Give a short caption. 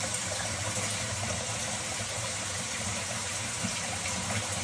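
Water running steadily from a water heater's drain valve into a sump crock as it fills, a constant rushing splash.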